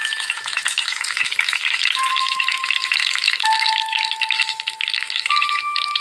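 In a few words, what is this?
frying oil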